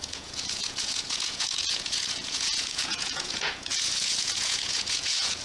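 Bubble wrap crinkling and rustling in the hands as it is cut open and pulled off a clear plastic roller, with one louder sharp crackle near the end.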